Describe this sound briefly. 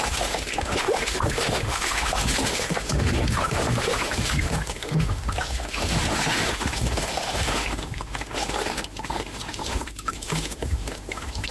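Water splashing and trickling as dirty filter floss is rinsed in a tub of pond water.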